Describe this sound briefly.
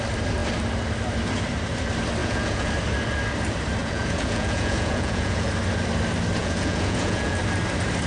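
Class 37 diesel locomotive's engine running steadily as it approaches slowly, growing gradually louder, with a steady high whistle above the engine note.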